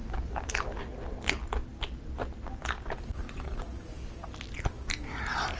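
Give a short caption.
Close-miked eating sounds: chewing and crunching of a crumb-coated fried mozzarella cheese ball.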